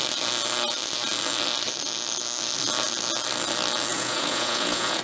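MIG welder arc crackling steadily as a piece is welded onto a steel bracket. It stops abruptly about four and a half seconds in.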